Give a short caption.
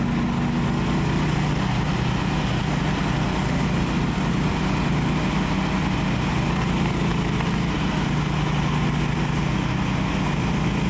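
Landhero LDH-HT16B mini excavator's engine running steadily while its boom, arm and bucket are worked.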